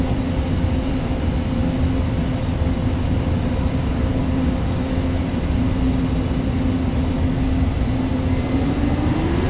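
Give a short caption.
Taiwan Railways E1000-series push-pull electric express train moving past: a steady low rumble of wheels and running gear under a constant electric whine.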